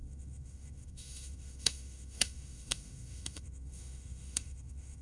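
A telescopic fishing pole being handled and taken in, its sections giving about half a dozen sharp clicks and knocks over a few seconds, over a steady low rumble and a steady high hiss.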